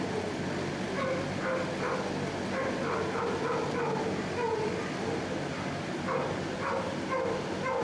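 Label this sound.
dog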